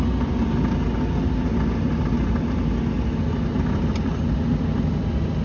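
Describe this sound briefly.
Cessna 172 piston engine heard from inside the cabin, running at low power while the plane rolls out and taxis after landing: a steady drone whose pitch shifts a few times.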